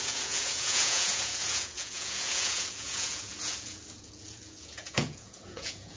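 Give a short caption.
Thin plastic bag rustling and crinkling as it is worked off a wooden pendulum wall clock in its cardboard box, in two long spells.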